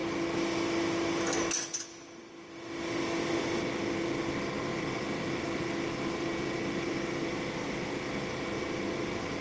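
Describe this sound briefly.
Steady machine hum with a strong steady tone and overtones.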